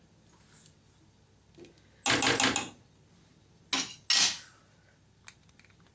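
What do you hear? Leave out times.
Metal ladle clinking against a stainless steel soup pot.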